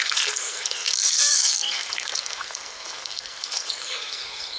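River water splashing as a trout is released by hand and kicks away, with the loudest rushing splash about a second in, then small drips and ticks over the flow of the stream.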